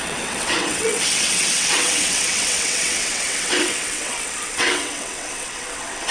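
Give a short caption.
Pt47 steam locomotive and its coaches rolling slowly through a station.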